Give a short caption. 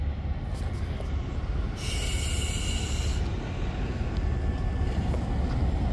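NSW 49 class diesel locomotive 4916 hauling a train of passenger carriages past.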